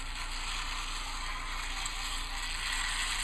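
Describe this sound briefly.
Plastic wheels of a Trackmaster push-along Rebecca toy engine rattling and clicking as it is pushed by hand along plastic Trackmaster track.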